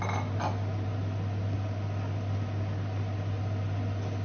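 A steady mechanical hum, like a kitchen fan running, with two short clatters within the first second as a bunch of water spinach is dropped into a stainless steel pan of hot water.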